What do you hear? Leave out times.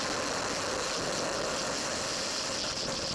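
Motorcycle engine running hard with heavy wind rush, heard from a camera mounted on the bike at speed.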